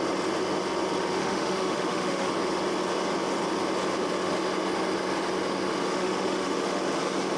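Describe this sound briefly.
A motorboat's engine running steadily at speed while towing a waterskier, a constant droning hum over the rush of water and wind.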